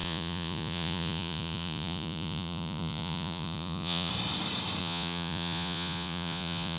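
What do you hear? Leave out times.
Small engine running steadily, powering a portable rice thresher while bundles of rice stalks are fed into it, with a noisy threshing rush over the engine hum.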